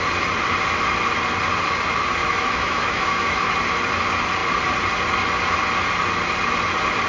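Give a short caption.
Countertop blender running steadily, pureeing cooked chickpeas with coconut milk in a glass jar.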